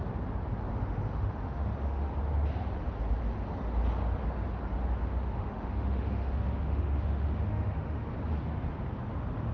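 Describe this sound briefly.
City road traffic on a multi-lane avenue.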